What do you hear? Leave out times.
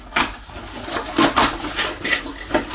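Cardboard box and packaging handled by hand while a radio-control transmitter is lifted out: rustling with several sharp knocks and clicks.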